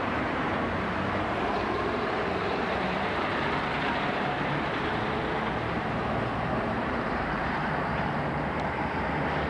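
Steady street traffic noise, with a diesel double-decker bus running close by among passing cars.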